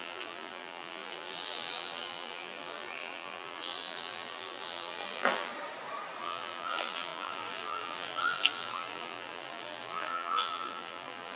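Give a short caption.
Steady high-pitched insect drone, with a few short chirps and several sharp clicks scattered through.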